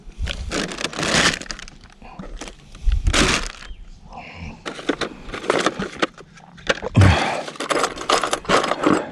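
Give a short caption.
Close rustling and crinkling handling noise from fishing tackle, plastic and packaging being worked by hand, in irregular bursts.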